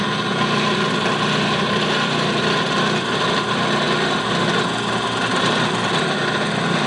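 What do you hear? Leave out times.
Electric workshop power tools running steadily.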